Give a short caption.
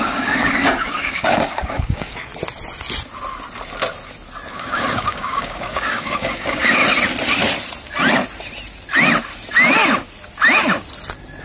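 Traxxas Rustler XL-5 RC truck driving over dirt and gravel.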